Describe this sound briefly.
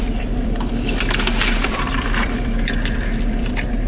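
Close-up eating sounds: chewing, with small scattered clicks and rustles from paper food wrappers and a cup, over a steady low hum.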